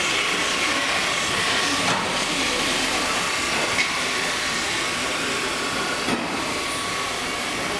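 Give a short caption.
Boatyard workshop ambience: a steady run of machinery noise with faint high steady whines, small knocks and indistinct voices.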